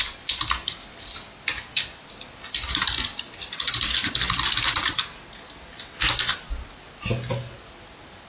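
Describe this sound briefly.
Computer keyboard typing.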